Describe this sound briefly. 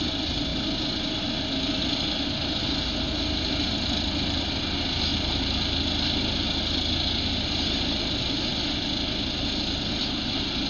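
Ammann ASC100 single-drum roller's diesel engine running steadily as the compactor drives over loose aggregate.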